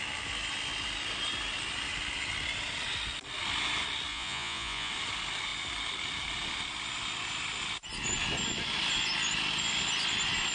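Rail grinder running and grinding down the excess weld metal at a rail weld joint so the rail head is level and smooth across the joint; a steady, loud grinding noise that breaks off briefly about three and seven and a half seconds in.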